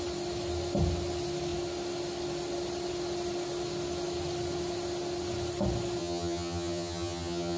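Hand working dry flour and curd in a steel bowl, with two light knocks against the bowl, about half a second in and about five and a half seconds in, over a steady background hum.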